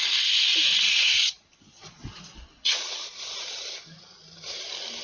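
Reddi-wip aerosol whipped-cream can spraying in three hissing squirts: a long loud one of about a second and a half, a second that starts with a sharp sputter about two and a half seconds in, and a shorter, quieter one near the end.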